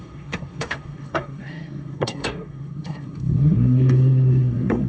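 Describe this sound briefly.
A wrench clinks on the steel castle nut of a tie-rod end in scattered sharp metal clicks.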